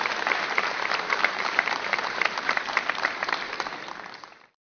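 Crowd applauding, a dense patter of many hands clapping, fading out about four and a half seconds in.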